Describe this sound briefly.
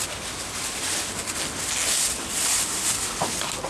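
Thin plastic bag rustling and crinkling as it is pulled open and a bun is slipped in.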